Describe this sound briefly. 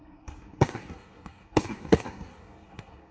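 Aerial fireworks bursting overhead one after another.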